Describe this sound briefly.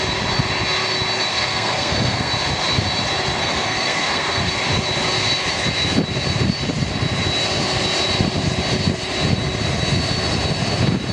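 Boeing 747-400F's four jet engines running, a loud steady roar with a high whine, as the freighter moves onto the runway for takeoff.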